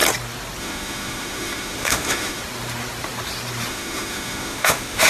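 Scissors snipping through the packing tape on a small cardboard box: about five short, sharp cuts, the loudest about two seconds in and a quick pair near the end.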